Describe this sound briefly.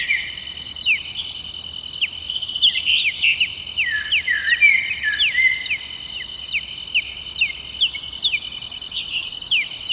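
Nature ambience of many small birds chirping in quick, falling calls over a steady high insect trill.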